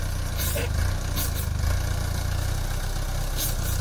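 Yunnei 90 hp diesel engine of an articulated four-wheel-drive dumper tractor running steadily as the machine crawls down a dirt slope. A few brief, sharp high-pitched noises sound over it.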